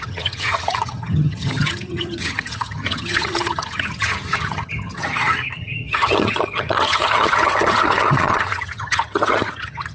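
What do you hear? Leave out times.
Shallow water splashing and sloshing as hands work in it around toy dump trucks, loudest in two long spells, with trickling between. A few short high wavering calls sound in the quieter stretches.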